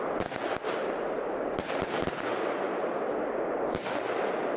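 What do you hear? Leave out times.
Blackboxx 'Vogelschreck' salute battery firing.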